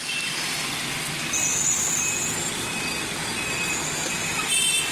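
Steady road and traffic noise heard from inside a moving car, with a brief high-pitched squeal about two seconds in and another short high squeal near the end.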